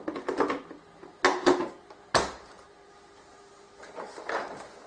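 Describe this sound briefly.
Scattered plastic clicks, knocks and paper rustling as the dust-bag compartment of an ETA 0428 upright vacuum cleaner is opened and a paper dust bag is fitted.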